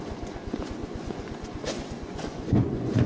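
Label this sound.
car door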